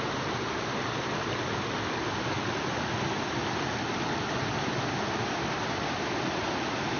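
Steady rush of a small mountain waterfall and the rocky stream running below it.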